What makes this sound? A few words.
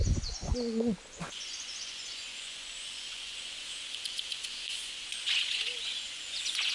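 splashing water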